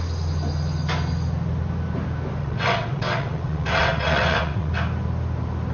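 Short scrapes and rubs, about seven in all, as a wooden 4x4 post is shifted and lined up on a miter saw, over a steady low hum.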